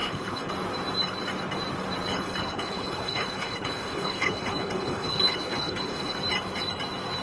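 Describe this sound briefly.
Metal lathe turning a 12-inch spacer in a four-jaw chuck while the tool cuts: a steady machine drone with a thin, high, unbroken whine and many small ticks.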